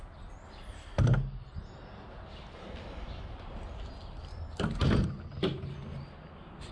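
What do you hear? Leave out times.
Outdoor background with a steady low rumble and faint bird chirps, broken by a few sharp knocks and clunks.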